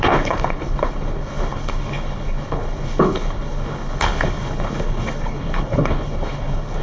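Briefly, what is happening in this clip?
Cardboard packaging and a plastic bicycle light being handled: scattered clicks, taps and rustles.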